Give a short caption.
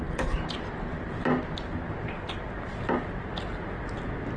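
Metal spoon clinking and scraping against a ceramic soup bowl while eating soto with noodles: scattered sharp clicks.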